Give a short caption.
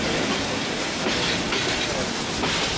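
Passenger train running along the track, heard from on board.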